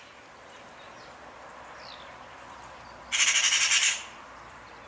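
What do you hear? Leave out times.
Magpie giving its harsh, rattling chatter call.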